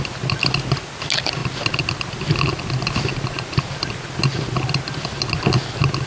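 Footsteps crunching through dry leaves and brush, with a small bell jingling in irregular light rings. One sharp snap, like a twig breaking, comes a little under one and a half seconds in.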